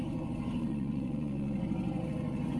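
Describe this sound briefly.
Small service boat's engine running steadily at an even pitch, loud and close.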